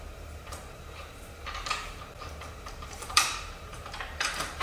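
Sharp clicks and knocks of a mitre saw's quick-release stop being worked against its bar as it refuses to slide on, five or so in all, the loudest about three and a half seconds in. A burr inside the stop's machined slot is keeping it from going on.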